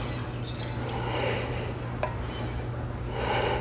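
Stout draining from a beer thief into a wine glass: a quiet, steady trickle and splash of liquid, with one small tick about two seconds in.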